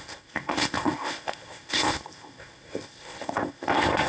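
Scattered rustles and soft handling noises as balls and skeins of yarn are packed into a bag, the sharpest rustle about two seconds in.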